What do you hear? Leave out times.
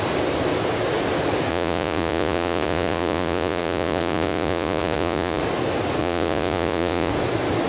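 Ocean surf breaking on a rocky shore: a loud, steady rush of waves.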